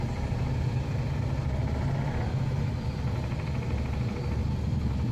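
Steady low mechanical hum, like an engine or motor running at idle.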